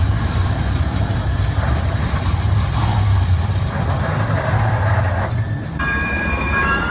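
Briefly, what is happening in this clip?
Light rail trains running at street level, with a steady low rumble.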